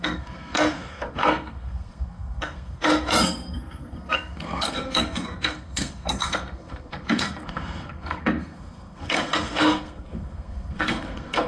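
Ratchet and wrench clicking and clinking on a power steering pulley installer tool as its nut is turned by hand to press the pulley onto the pump shaft. Irregular short metallic clicks throughout, one ringing clink a little after two and a half seconds in.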